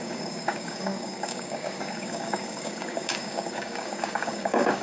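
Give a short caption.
Pot of noodle soup simmering on a tabletop gas burner, with scattered clicks of chopsticks and tableware against a bowl.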